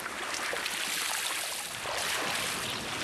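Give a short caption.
River water splashing and trickling as bulrushes are cut and lifted from the water, mixed with the rustle of the wet rush stems.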